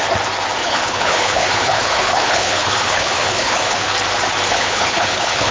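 Food frying in a pan: a steady sizzling hiss, with a few faint crunches from a courgette being cranked through a hand-turned Salter spiralizer.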